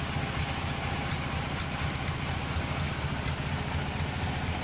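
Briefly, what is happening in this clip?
A large vertical band sawmill running: a steady low machine drone with the band blade whirring.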